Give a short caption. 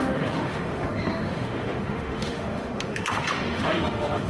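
Background chatter of voices in a large hall, with a few sharp plastic clicks of table-football figures flicked against the ball.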